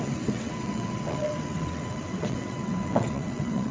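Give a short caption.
Coupled tram set rolling slowly across a junction's points and crossings.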